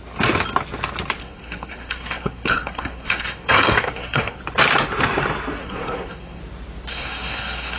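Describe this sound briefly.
Plastic zip bag of frozen mixed seafood crinkling and rustling with sharp clicks as it is handled.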